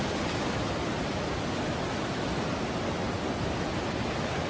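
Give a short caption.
A steady rushing hiss of noise with no pitch or rhythm, like heavy rain or falling water.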